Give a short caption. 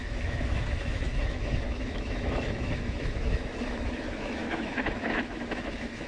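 Riding noise from a Scott Spark RC full-suspension cross-country mountain bike on a dry, dusty trail, picked up by an action camera: a steady rumble of tyres over the ground with the bike rattling.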